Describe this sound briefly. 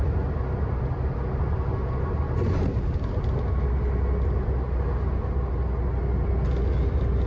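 Scania N94UD bus's five-cylinder diesel engine and ZF Ecomat automatic gearbox running under way with a steady low rumble and a faint steady whine. Occasional short knocks or rattles come through.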